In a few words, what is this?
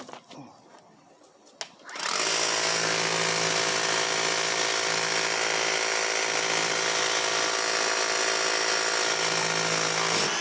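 pressure washer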